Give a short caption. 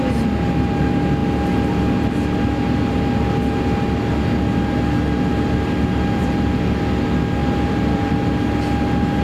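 Cabin noise of an Airbus A350-900 climbing after takeoff: the Rolls-Royce Trent XWB engines and airflow make a steady roar with several held hums.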